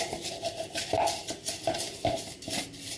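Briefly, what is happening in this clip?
An old toothbrush scrubbing the inside of a clear plastic food container with a baking-soda cleaning paste.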